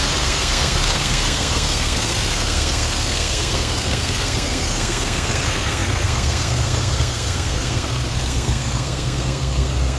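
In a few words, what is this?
waterfall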